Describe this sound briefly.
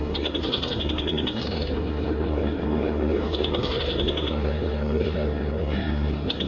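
Common tailorbird chirping.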